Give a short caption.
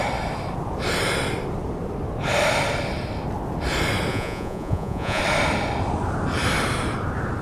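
Wim Hof power breathing.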